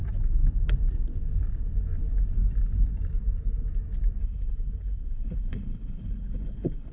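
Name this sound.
car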